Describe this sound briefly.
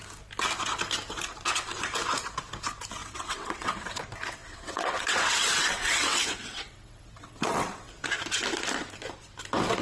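Cardboard box and clear plastic packaging being handled and opened: scattered taps, scrapes and crinkling.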